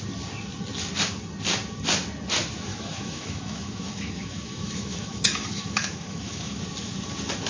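Large aluminium stockpot of lungs boiling, a steady bubbling hiss with a handful of short sharp pops, the loudest about five and a half seconds in.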